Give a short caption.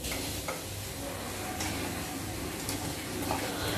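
Food sizzling in a pan on a gas stove, with a few light clinks of steel utensils and containers.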